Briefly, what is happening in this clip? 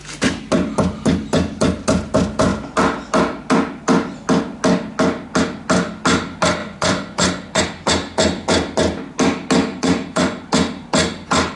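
High-density polyethylene mallet tapping the edge of a sheet-aluminium collar over a hammer form clamped in a bench vise, rolling the rim over.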